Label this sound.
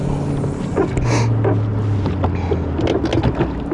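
boat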